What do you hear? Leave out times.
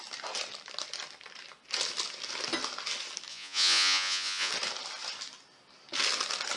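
Baking paper crinkling and rustling as it is lifted and rolled tightly around a meat roll.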